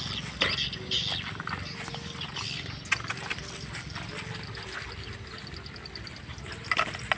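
Several dogs eating from a metal bowl: chewing and snuffling, with many sharp clicks and knocks of teeth and food against the bowl. A cluster of louder clicks comes near the end.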